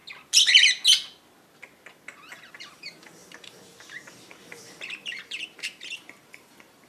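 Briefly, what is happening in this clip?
Caged budgerigars chattering in rapid short chirps, broken by four louder calls.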